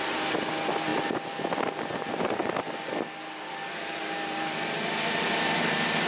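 Motorboat engine running steadily under way, with wind rushing over the microphone. A cluster of rough buffeting knocks between about a half and three seconds in, then the wind noise swells toward the end.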